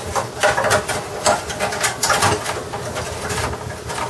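A handful of faint clicks and scrapes as sheet-metal expansion-slot blank plates are slid back into the rear slot openings of a Dell Optiplex GX270 case.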